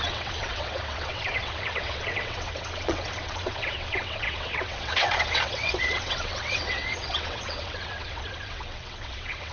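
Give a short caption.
Flowing stream with small birds chirping in short calls throughout.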